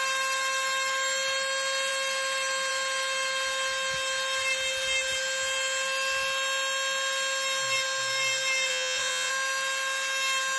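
Ryobi corded rotary tool running with a steady high-pitched whine as its small burr grinds into the wood of a hiking stick.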